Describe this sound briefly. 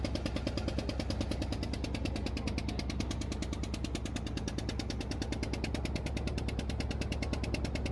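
Engine of a wooden motorboat running steadily under way, a loud, even, rapid chugging beat.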